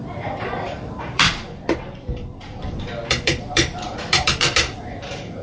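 Sharp clacks of xiangqi pieces set down on a wooden board and the click of a chess clock being pressed: one loud clack about one and a half seconds in, then a quick run of lighter clicks around the middle and again near the end.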